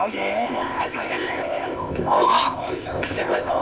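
People talking and chattering with overlapping voices, one voice rising loudly for a moment a little past the middle.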